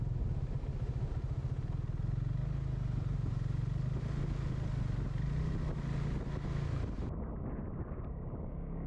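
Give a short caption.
KTM 390 Adventure's single-cylinder engine running steadily under way, with road and wind noise.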